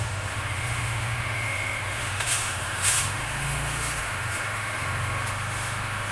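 Electric hair clipper humming as it cuts hair over a comb, with two short clicks about two seconds in.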